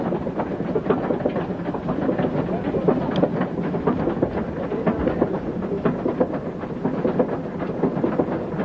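Continuous rattling rumble of longwall coal-face machinery, dense with small irregular knocks and clatters.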